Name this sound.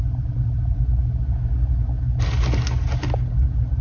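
rumble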